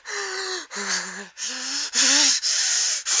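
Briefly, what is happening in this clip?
A man's voice gasping and whimpering in panic.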